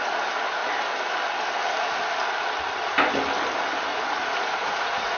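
Bacon, onion and molasses sauce sizzling and bubbling steadily in an enameled cast-iron pot over a medium-high gas flame, with one short knock about three seconds in.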